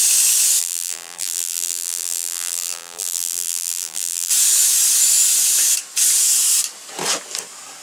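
Airbrush spraying white paint in a steady hiss, stopping briefly every second or two as the trigger is let off, with a longer stop near the end.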